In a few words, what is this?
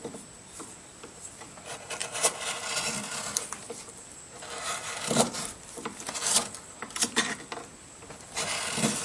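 wood carving tool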